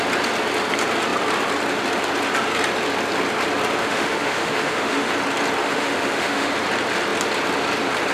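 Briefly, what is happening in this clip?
HO-scale model trains running steadily around the layout's track: the even rolling noise of their wheels and small motors.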